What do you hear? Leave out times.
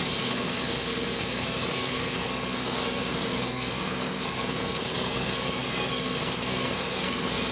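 Steady, unbroken drone of heavy machinery: a Nippon DHP80 pile driver rig and an Ingersoll Rand portable air compressor running together, with no separate hammer blows.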